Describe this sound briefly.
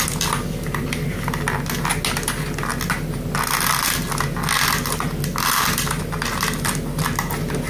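Cardboard 3D puzzle pieces being handled and fitted together: scattered light clicks and taps with short scraping, rustling strokes as tabs are pushed into slots.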